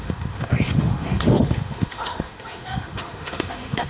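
Indistinct voices of people talking nearby, with short irregular knocks like footsteps on stone paving, over a low rumble.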